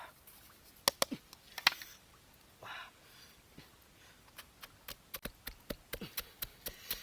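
Wooden pestle pounding in a stone mortar: a quick run of sharp knocks, about three or four a second, through the second half. Before it, a few louder single clacks.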